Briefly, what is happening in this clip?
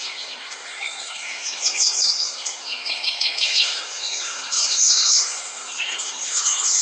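Birds chirping and singing: a string of quick high chirps and trills.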